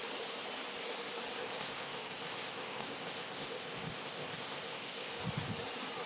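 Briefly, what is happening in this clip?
Common kingfishers calling.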